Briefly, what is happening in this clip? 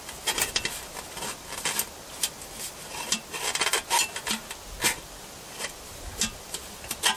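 Light metallic clicking and scraping as a stovepipe damper's rod is worked through the holes in a sheet-metal flue pipe.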